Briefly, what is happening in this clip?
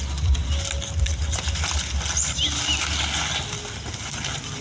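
Dry grass nest and palm fronds rustling and crackling as they are handled, over a low rumble that comes and goes.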